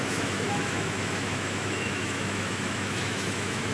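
Steady, even background noise of a large hall full of people, with a faint low hum and no distinct voices or events.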